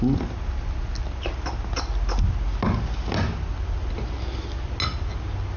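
A corgi crunching crispy fried sweet potato slices: a handful of sharp, crisp snaps, the two loudest about two and a half seconds in, half a second apart, and one more near the end.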